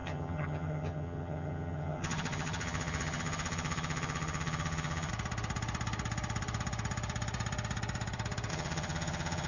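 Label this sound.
hydraulic hammer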